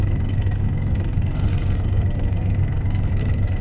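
A canal trip boat's engine running steadily as the boat cruises, a deep, even drone.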